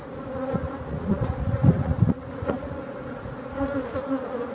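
Honeybee colony buzzing over an open hive, a steady hum of many bees. A few low bumps and a couple of light clicks come near the middle.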